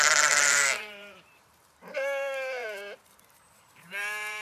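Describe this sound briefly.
Zwartbles sheep bleating at the gate.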